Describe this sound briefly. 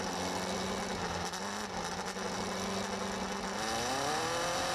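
Race buggy engine running hard, heard from inside the cockpit.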